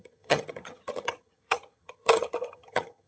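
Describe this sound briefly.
Small plastic toy pieces and a toy locker's plastic parts clicking and knocking as hands put things back in place.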